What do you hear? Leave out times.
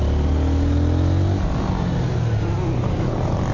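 Honda CBR125R's single-cylinder four-stroke engine being ridden slowly in low gear, revving up and easing off over and over as the bike comes out of tight turns.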